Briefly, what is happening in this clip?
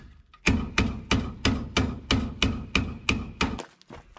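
Hammer beating a steel post-base plate flat while it is clamped in a hitch-mounted vise.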